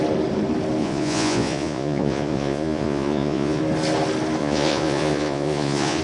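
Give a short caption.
Motor of a small open tourist boat running steadily at cruising speed, with water rushing along the hull and a few louder splashes.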